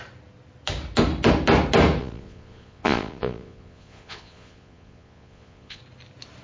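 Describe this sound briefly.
Runs of quick mallet taps driving the small pin through a new piston and connecting rod of a Hitachi air suspension compressor held in a bench vise.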